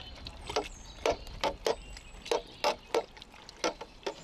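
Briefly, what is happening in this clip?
Thick curd being churned with a steel rod in a steel container: wet squelching and slapping with many sharp clicks of metal on metal.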